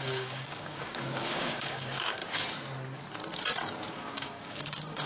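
Metal roller-chain links clicking and clattering as a new motorcycle drive chain is pulled slowly by hand around the rear sprocket. The clicks come in loose clusters, around one and a half seconds in, about three and a half seconds in and near the end.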